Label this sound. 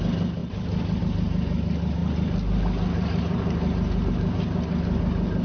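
boat engine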